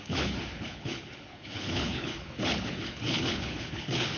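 Spanish cornet-and-drum band (banda de cornetas y tambores) playing a processional march. Heavy drum beats fall a little more than once a second under the full band.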